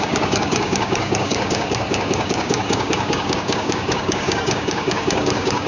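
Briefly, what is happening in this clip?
Flat-bed die-cutting machine with a punching unit running.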